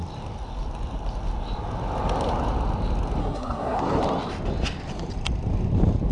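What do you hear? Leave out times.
Wind buffeting the microphone of a camera on a moving road bicycle, mixed with tyre and road rumble and a few small clicks.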